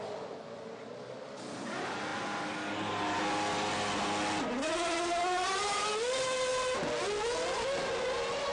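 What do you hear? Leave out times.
Formula One cars' 2.4-litre V8 engines in the pit lane.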